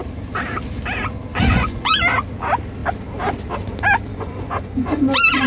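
Young puppy crying: a series of short, high-pitched whimpers that rise and fall, the loudest about two seconds in and again near the end.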